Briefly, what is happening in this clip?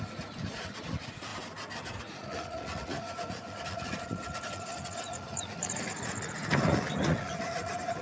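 A moving vehicle heard from on board.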